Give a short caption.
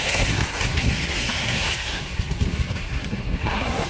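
Mountain bike rolling down a rough trail, with the tyres and frame rattling over the ground and wind buffeting the camera microphone.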